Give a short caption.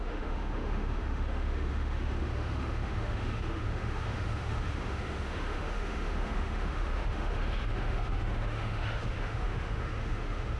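Busy street ambience: a steady low rumble of traffic and vehicle engines, with voices of passers-by talking.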